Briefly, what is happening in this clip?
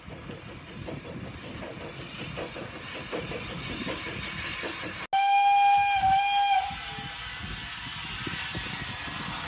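Train coaches rolling past with a low rumble and wind on the microphone.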